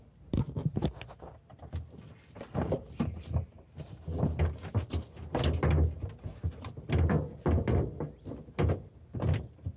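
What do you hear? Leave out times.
Irregular clicks, knocks and rustling from hands working on parts and wiring at the front of a car, mixed with the handling noise of a handheld phone camera.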